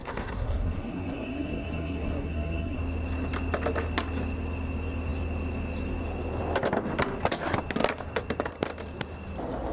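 Skateboard wheels rolling on concrete for several seconds, with sharp clacks of the board hitting the ground at the start and again later.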